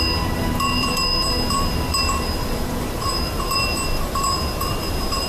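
Bells worn by a herd of goats clinking irregularly as the animals move, about two ringing strikes a second, over a low steady hum.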